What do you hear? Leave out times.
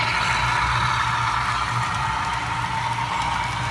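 HO scale model freight train running past on the track, led by a CN Dash 8 model diesel locomotive.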